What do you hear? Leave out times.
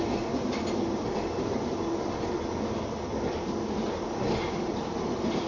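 London Underground 1972 Stock tube train running steadily, with a constant hum and occasional sharp clicks of the wheels over rail joints.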